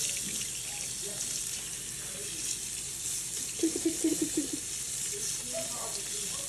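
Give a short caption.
Faucet running steadily into a sink, its stream pouring onto a wet capuchin monkey and the basin.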